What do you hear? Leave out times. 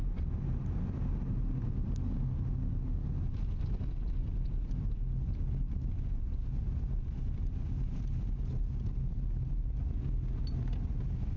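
Steady low rumble of a car driving, road and engine noise heard inside the cabin.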